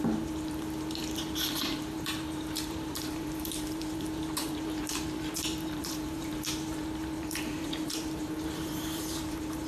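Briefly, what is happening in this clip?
Close-up eating sounds: chewing and lip smacking on chicken and rice eaten by hand, many short irregular wet clicks. A steady low hum runs underneath.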